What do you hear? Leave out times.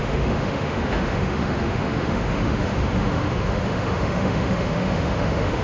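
Steady background hum and hiss.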